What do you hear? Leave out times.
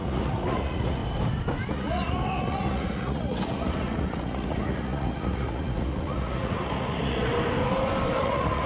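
Ride on the Dark Coaster indoor roller coaster heard from a rider's seat: a loud, steady rumble of the train running on the track, with riders' voices calling out at several points.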